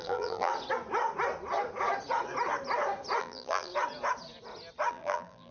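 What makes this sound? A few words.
dog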